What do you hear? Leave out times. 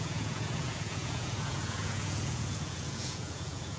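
Steady low hum of a running motor over a constant hiss.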